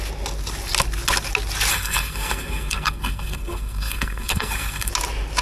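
Irregular light clicks and rustling of gloved hands working plastic connectors and wiring harness on a diesel truck engine, with one sharper click about a second in. A low steady hum runs underneath.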